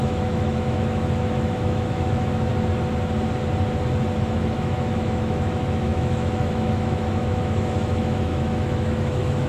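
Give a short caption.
Excavator diesel engine idling, heard from inside the operator's cab.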